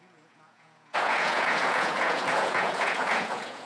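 Audience applause that starts abruptly about a second in and then slowly fades.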